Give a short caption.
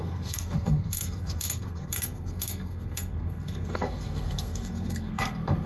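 Outdoor ambience with scattered short bird chirps over a low steady hum, broken by a dozen or so light clicks and knocks of tools and fittings being handled.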